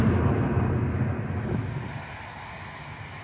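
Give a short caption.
Jet engines of a narrowbody airliner climbing out after takeoff and passing overhead.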